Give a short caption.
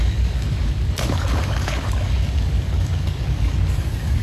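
Long-tailed macaques moving about in a shallow muddy puddle.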